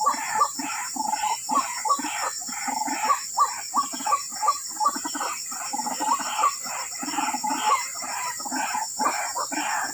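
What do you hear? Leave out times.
White-breasted waterhen (ruak-ruak) calling.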